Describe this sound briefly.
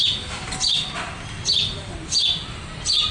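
A bird chirping over and over.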